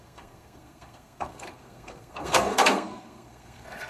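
Hood of a 1959 Chevrolet Impala being unlatched and raised: a few light clicks, then two loud clunks with a short rattle about two and a half seconds in.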